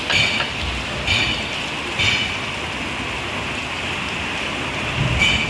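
Hand tools clinking sharply against the alternator and its mounting bracket on a loader's diesel engine, about five times, while the alternator drive belt is being tensioned. A steady hiss runs underneath.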